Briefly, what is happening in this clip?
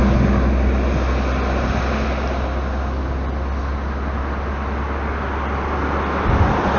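Airbus A320neo's two Pratt & Whitney PW1127G geared turbofans at takeoff thrust, a steady jet noise with a low drone that fades gradually as the airliner lifts off and climbs away.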